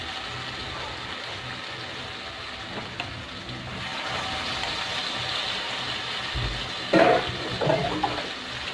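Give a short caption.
Potato vadas in amaranth-flour batter deep-frying in a kadhai of hot oil: a steady sizzle with a few sharp clinks of a slotted spoon against the pan.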